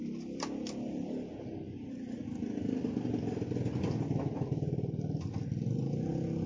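A motor vehicle engine running close by, growing louder about two and a half seconds in and staying steady after that. Two sharp clicks come in the first second.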